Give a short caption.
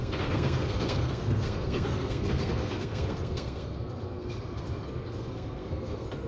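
Cabin ride noise of a Proterra BE40 battery-electric bus under way: steady road rumble with frequent rattles from the body and fittings.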